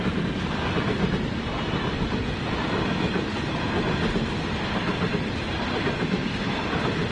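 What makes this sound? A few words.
freight train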